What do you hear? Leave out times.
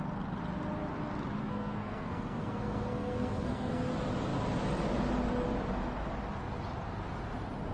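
Steady road traffic on a city street, cars passing one after another with their engines and tyre noise.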